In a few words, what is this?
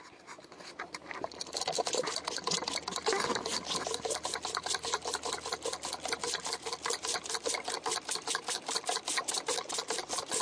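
goat kid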